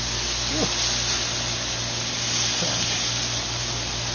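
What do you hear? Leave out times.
Beef smashburger patties sizzling steadily on a hot Blackstone flat-top griddle.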